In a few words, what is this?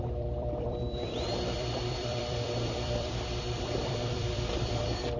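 drill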